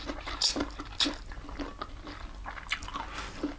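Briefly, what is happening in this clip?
Chewing and crunching of two people eating by hand, close to the microphone, with wet mouth sounds and many small clicks.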